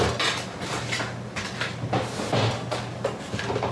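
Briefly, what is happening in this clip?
Scattered knocks and clunks of kitchen doors and items being handled out of sight.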